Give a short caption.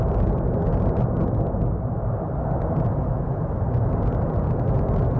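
Steady low rumble of the erupting Cumbre Vieja volcano on La Palma, continuous and without breaks.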